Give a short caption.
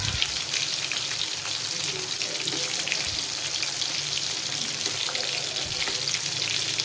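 Battered chicken pieces deep-frying in hot oil in a steel pan: a steady sizzle dense with fine crackles, while a metal spoon turns the pieces.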